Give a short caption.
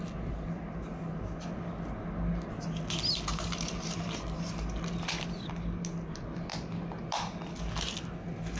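Hands handling clear plastic binder pouches, paper notes and coins: plastic crinkling and rustling, broken by small sharp clicks and taps.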